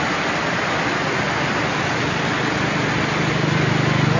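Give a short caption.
Overflow water from a reservoir's spillway rushing over rocks and brush as a steady loud rush.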